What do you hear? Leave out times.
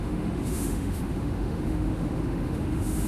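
Steady cabin noise inside an Airbus A320-200 descending on approach: a deep, even rumble of the jet engines and airflow past the fuselage, with a faint steady hum.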